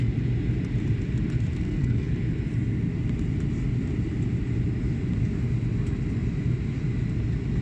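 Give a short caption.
Steady low rumble of a jet airliner's engines and rushing air, heard inside the passenger cabin as the plane descends to land.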